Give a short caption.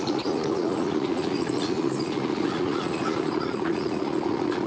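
An engine running steadily at idle, a low even drone with a fast flutter and no revving.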